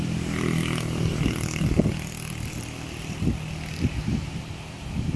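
Small waves washing up on a sandy beach, with wind buffeting the microphone in several low thumps. A low, steady motor hum, such as a passing boat or aircraft, runs through the first half and fades out about halfway.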